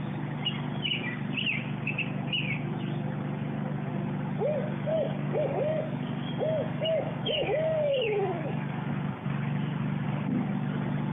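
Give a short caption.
An owl hooting a series of about eight hoots, the last one long and falling, while small birds chirp in short bursts throughout.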